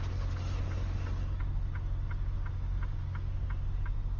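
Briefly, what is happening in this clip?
Semi truck's diesel engine idling, heard from inside the cab as a steady low hum.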